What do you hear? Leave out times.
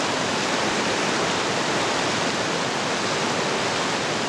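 Steady rush of running water: a shallow rocky creek flowing over stones, with hot spring water spilling down a rock face into it.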